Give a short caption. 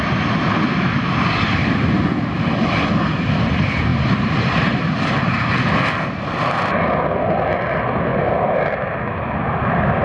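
F-35B's jet engine, with its lift fan engaged, running with a high whine over a heavy rumble.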